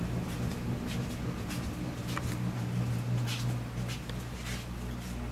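Fire alarm strobe lights firing, each flash a faint tick, at an uneven pace over a steady low electrical hum.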